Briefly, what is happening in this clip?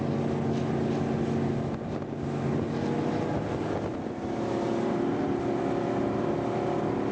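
Powerboat's 460 cubic-inch Ford big-block V8 running hard at speed.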